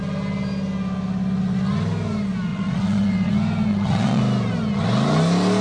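Formula Offroad buggy's engine revving hard under load as it climbs a steep dirt bank. The pitch wavers at first, then swings up and down sharply from about three and a half seconds in, and the engine note drops off suddenly near the end.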